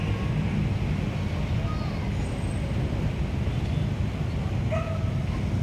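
Steady city traffic rumble, with a few short faint high-pitched calls over it about two and five seconds in.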